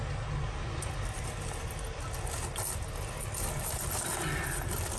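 Metal necklace chains and beads clinking lightly as tangled necklaces are handled and worked apart, with a few small clicks, mostly in the second half.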